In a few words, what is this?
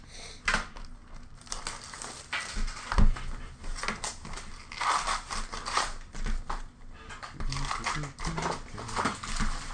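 card pack wrapper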